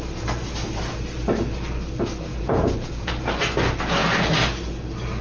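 Scattered light knocks and taps as small pieces of wood trim are handled on a workbench, with a short puff of breath about four seconds in.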